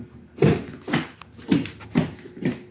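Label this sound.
footsteps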